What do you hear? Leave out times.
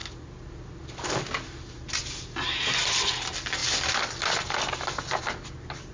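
Clothes rustling and being handled with scattered light knocks.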